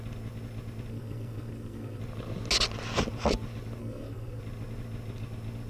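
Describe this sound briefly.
Snowmobile engine idling steadily.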